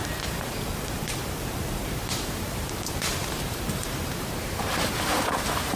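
A headlamp being handled: several sharp, separate clicks, then a short rustle about four and a half seconds in as it is pulled onto the head.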